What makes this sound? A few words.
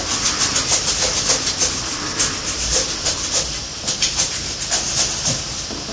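toothbrush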